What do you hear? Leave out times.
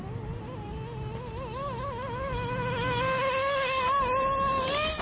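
Traxxas Slayer's 3.3 two-stroke nitro engine running at high revs.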